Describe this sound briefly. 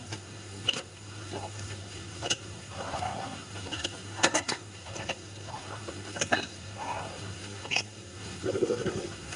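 Dishes being washed by hand at a kitchen sink: a sponge squelching in soapy water, tap water running, and dishes and glasses clinking and knocking.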